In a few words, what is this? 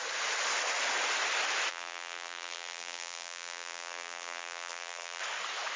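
waves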